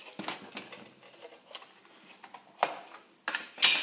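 Handling of an aluminium gauge bar and its loose parts: scattered light clicks and taps, one sharp click a little before three seconds, and a louder metallic clatter near the end as the cover comes off.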